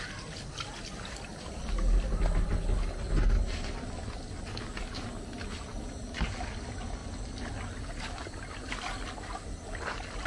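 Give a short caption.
Water running from an outdoor tap into a glass bowl as leaves are rubbed and rinsed in it by hand.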